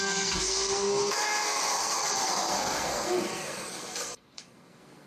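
Handheld electric router running at full speed with a steady high whine, then winding down with a falling pitch; the sound drops away about four and a half seconds in.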